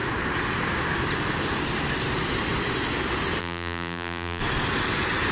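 Steady hiss of flowing floodwater from a river swollen by heavy rain, with no distinct events. Right at the very end it jumps suddenly to louder rushing water.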